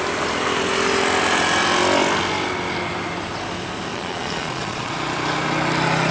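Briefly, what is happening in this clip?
Diesel container truck (tractor unit hauling a shipping container) passing with engine and tyre noise, fading as it pulls away.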